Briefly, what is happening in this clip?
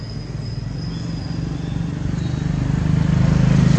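A motor vehicle passes.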